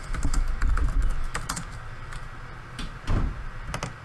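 Typing on a computer keyboard: a quick run of keystrokes in the first second and a half, then a few scattered clicks, with one louder click a little after three seconds.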